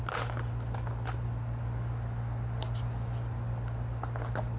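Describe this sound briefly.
Tarot cards being handled: scattered light taps and flicks.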